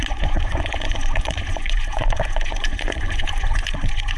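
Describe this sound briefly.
Water sloshing and gurgling around a camera held under the surface, over a heavy low rumble, with a dense, continuous crackle of small clicks.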